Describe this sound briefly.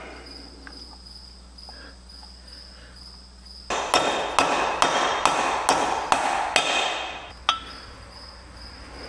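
Dead-blow mallet striking a tractor's flywheel.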